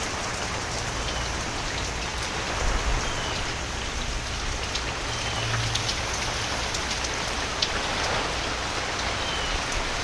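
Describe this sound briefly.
Steady heavy rain pouring down, an even hiss of falling water.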